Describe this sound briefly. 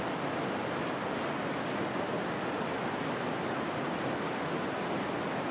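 Manavgat Waterfall: the river pouring over a wide, low rock ledge in high winter flow, a steady, loud rush of water.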